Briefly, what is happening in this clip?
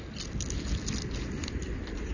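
A knife blade scraping and peeling the papery skin off a garlic clove: small, scattered crackling and tearing scrapes, over a steady low rumble of wind on the microphone.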